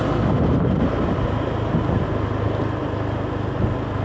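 A vehicle's engine running steadily while on the move, with road and wind noise and a louder bump about a second in.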